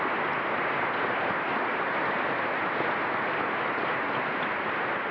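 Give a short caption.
The last notes of a grand piano dying away.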